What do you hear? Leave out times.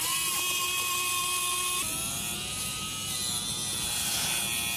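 Small DC motors of a homemade model excavator whining as they drive its lead-screw arm actuators and swing gears.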